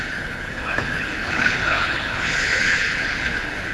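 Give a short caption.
Ice hockey skate blades scraping and swishing on the ice in uneven swells, with a few sharp clicks of sticks and puck.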